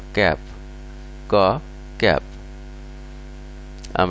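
Steady electrical mains hum throughout, under a voice saying a short word, 'book', four times in the first two and a half seconds.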